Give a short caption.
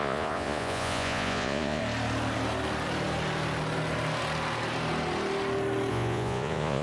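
Engines of several pickup-based stock race trucks running at race speed, a continuous mix of engine notes rising and falling as the trucks come past and go around the oval.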